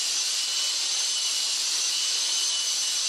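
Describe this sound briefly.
Cordless drill at 1,800 rpm driving a Dry Magic dry diamond blind-hole bit into hard tile.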